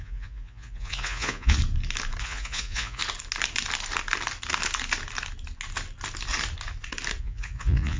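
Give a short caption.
Plastic wrapper of a Milka Cookie Sensations pack crinkling and rustling in bursts as it is handled and cut open with scissors.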